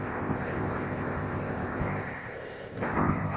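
A steady, loud rushing hiss of air for about three seconds, dying away near the end: compressed air venting from a PET bottle blow moulding machine.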